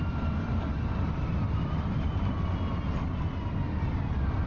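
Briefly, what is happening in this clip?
A 2002 Gillig Advantage transit bus running, heard from inside the cabin: the Cummins ISC diesel's steady low drone with road noise.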